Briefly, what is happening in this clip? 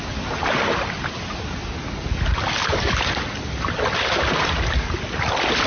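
A person wading through knee-deep swamp water, the water sloshing and splashing in an uneven surge with each stride.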